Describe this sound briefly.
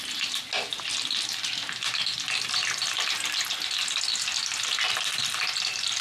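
Cumin seeds, whole spices and sliced green chillies sizzling in hot oil and ghee in a kadai, tempering, with a dense crackle of tiny pops that grows steadily louder.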